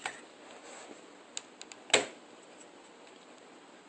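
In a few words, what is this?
screwdriver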